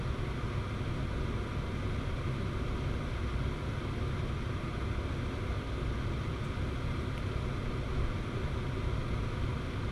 workum, het zool: in front of marina building - the city, the country & me: outside ventilation of marina building
the city, the country & me: august 2, 2012
Workum, The Netherlands, 2 August 2012, ~00:00